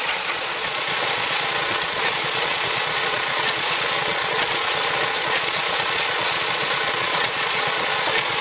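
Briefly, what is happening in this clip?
Vintage stationary engines running steadily: a continuous mechanical clatter with regular sharp ticks and a steady hum.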